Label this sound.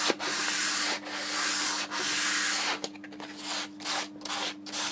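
sanding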